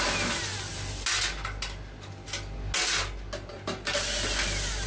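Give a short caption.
Cordless drill-driver running in short bursts, backing screws out of a microwave oven's magnetron mounting, with sharp knocks and clanks of metal parts being handled as the magnetron is worked loose. A steady low hum runs underneath.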